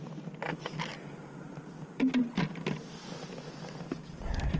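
Two sharp knocks about half a second apart as the plastic bottle and pump head of a hand-pump foam sprayer are handled, amid soft handling noise, with a low rumble coming in near the end.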